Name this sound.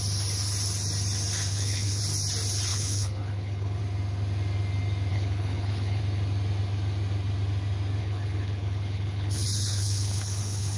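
spray gun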